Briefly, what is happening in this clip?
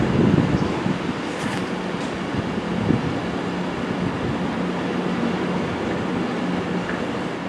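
Class 390 Pendolino electric train moving through a station: a steady running noise broken by a few sharp knocks.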